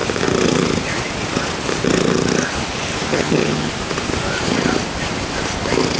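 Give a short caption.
Orange tabby cat purring while being stroked on the head and chin, a sign of contentment.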